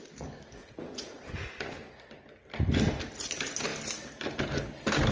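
Footsteps and handheld-phone handling noise as a person walks through a house, with light metallic jingling and scattered clicks, and two louder thumps, one about three seconds in and one near the end.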